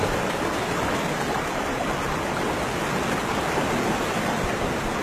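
Muddy floodwater rushing steadily down a riverbed in a flash flood.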